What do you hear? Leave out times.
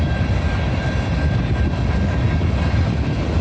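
Freight train of covered hopper cars rolling past, a loud steady rumble of wheels on the rails.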